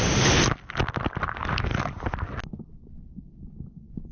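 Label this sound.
ocean wave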